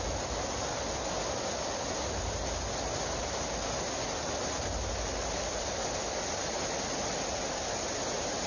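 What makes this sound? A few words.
ambient noise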